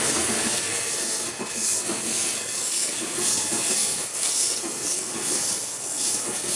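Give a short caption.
E259 series Narita Express electric train pulling into the station and rolling past at low speed.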